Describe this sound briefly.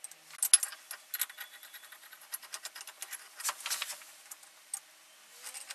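Steel parts of a bearing separator and puller clinking and rattling as they are handled and fitted together around a motor shaft: irregular sharp metallic clicks and clatters.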